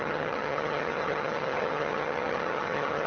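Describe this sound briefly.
Spindle of a VMC (vertical milling center) spinning at steady speed.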